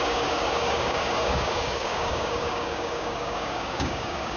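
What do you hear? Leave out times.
Rear cargo doors of a Citroën Jumper refrigerated van: latch clicks as they open, a steady fan-like whir with a faint hum while the insulated box stands open.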